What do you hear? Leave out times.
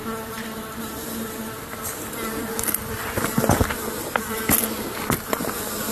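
Flies buzzing around a decaying deer carcass: a faint, steady hum, with scattered small clicks.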